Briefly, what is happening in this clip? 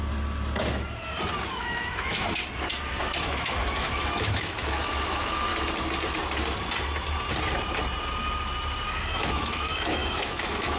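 Autocar refuse truck with an Amrep body working at the curb: its diesel engine runs with a steady low rumble under repeated sharp clanks and bangs.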